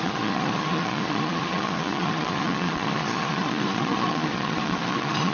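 Steady mechanical hum and hiss holding a faint constant whine, with a couple of faint ticks.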